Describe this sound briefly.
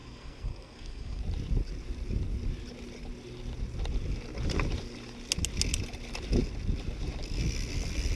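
Wind buffeting a mountain bike's action camera microphone while riding over grass, a heavy uneven rumble with scattered knocks and rattles from the bike.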